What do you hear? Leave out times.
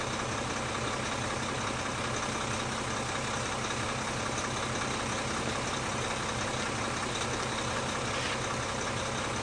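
Distant diesel locomotives of an approaching passenger train, a steady low engine drone with an even pulse.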